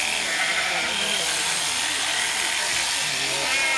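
Sheep bleating, with a clear bleat near the end, over the steady buzz of electric sheep-shearing clippers.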